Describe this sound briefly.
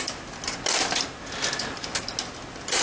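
Wire connectors and cables being tugged out of a laser printer's circuit boards.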